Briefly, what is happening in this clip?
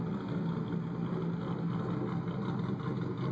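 2001 Pontiac Trans Am's LS1 V8 idling steadily through its exhaust.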